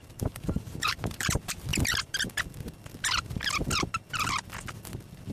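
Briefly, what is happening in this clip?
Corrugated plastic split conduit being worked around a car wiring loom.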